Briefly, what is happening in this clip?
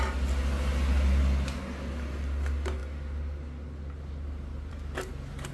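Aluminium drink can being cut with a utility knife and handled on a stone slab: sharp clicks, scrapes and tinny metal knocks.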